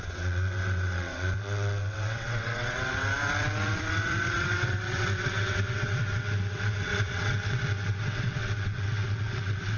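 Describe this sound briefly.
Onboard sound of a two-stroke racing kart engine at full race pace. Its pitch climbs as the kart accelerates out of each corner, holds high on the straights, and drops sharply when the driver lifts for the next corner, several times over, above a steady low rumble.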